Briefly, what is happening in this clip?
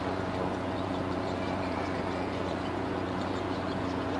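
Steady mechanical hum of a running engine or machinery, holding a few constant tones without change.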